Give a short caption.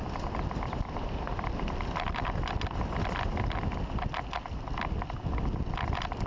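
Mountain bike ridden fast down a dirt forest trail: a steady rumble of wind on the microphone and tyres on dirt, broken by frequent irregular clicks and knocks as the bike rattles over bumps and roots.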